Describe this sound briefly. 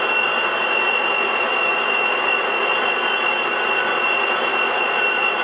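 Dainichi DM16 engine lathe running, its spindle and gearing giving a steady high-pitched whine over a continuous machine noise while the carriage travels along the bed.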